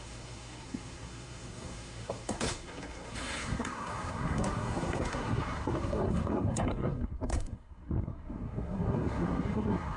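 Handling noise from walking out of a trailer's living quarters: a sharp knock about two and a half seconds in, then footsteps and wind rumbling on the microphone outside, with a few sharp clicks.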